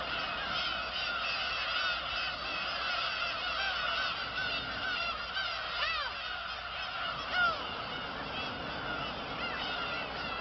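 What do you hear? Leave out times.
A black-tailed gull colony calling: a dense, unbroken chorus of many overlapping gull calls.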